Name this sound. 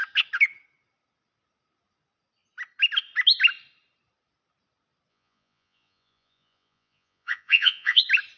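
bulbul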